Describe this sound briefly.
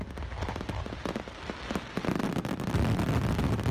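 Dense barrage of aerial firework shells bursting, with many rapid crackling pops over a low rumbling boom.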